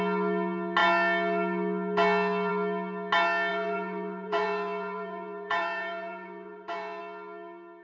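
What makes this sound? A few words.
church bell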